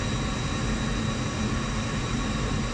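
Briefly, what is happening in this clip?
Steady machinery drone with several constant whining tones, unbroken and even in level, from aircraft ground equipment or machinery running nearby.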